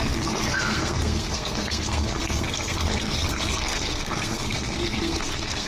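Thick chow chow (chayote) curry simmering in a pan: a steady bubbling hiss with many small pops.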